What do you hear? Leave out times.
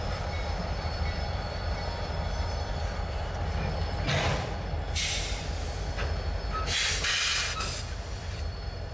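Freight cars rolling through a rail yard, their steel wheels squealing in high-pitched tones over a steady low rumble.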